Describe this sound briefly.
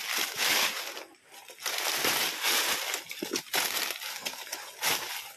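Footsteps crunching and crackling through dry leaves and undergrowth, in irregular bursts with brush rustling against the body.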